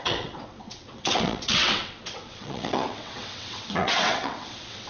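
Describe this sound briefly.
Tools being handled against a wall-mounted wooden rack: a cordless drill put away and a long spirit level picked up and set against the board, giving a handful of irregular knocks and clunks.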